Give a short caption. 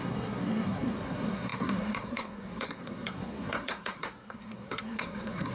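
Kitchen sounds: a spoon clinking against a ceramic bowl while stirring a chili-flake sauce, a run of sharp clicks over a steady hum. After the hum stops, an egg is cracked against a frying pan, and later come soft clicks of gloved hands mixing noodles in a metal bowl.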